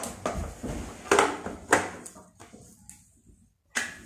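Paperboard packaging being handled: the inner tray of a smartphone box slid and lifted out, several short scrapes and rustles of board against board, the loudest about a second in.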